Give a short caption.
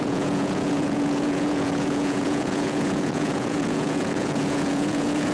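Ultralight trike's engine running at a steady pitch under heavy wind rush on the microphone.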